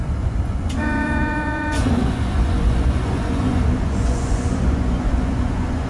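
Rubber-tyred automated guideway train running steadily along a concrete guideway, with a low rumble. About half a second in, a horn-like tone sounds once for about a second, starting and stopping abruptly.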